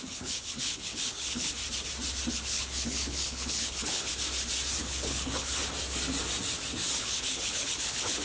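Whiteboard eraser wiping across a whiteboard in quick back-and-forth strokes, several a second, a steady scrubbing hiss.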